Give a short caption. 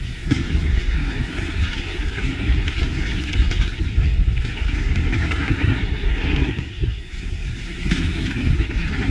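Mountain bike descending a dry dirt downhill trail.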